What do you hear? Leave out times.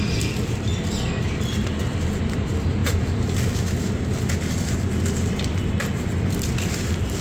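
Hands crushing and rubbing dry sand-cement crumbles in a clay pot: gritty crunching and a fine trickle of falling grains, with a few sharp cracks as lumps break, over a steady low rumble.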